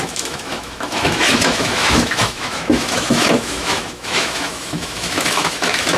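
A cardboard shipping box and the plastic-wrapped items inside it being handled by hand: irregular rustling and scraping with a few light knocks.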